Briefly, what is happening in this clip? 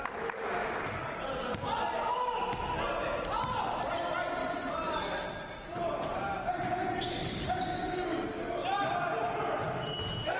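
Live basketball game sound in a large gym: a ball bouncing on the hardwood and players' voices calling out, with the hall's echo.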